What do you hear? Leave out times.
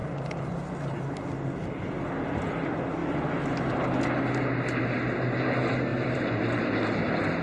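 Several Hawker Hurricanes' Rolls-Royce Merlin V12 engines droning as the formation flies past.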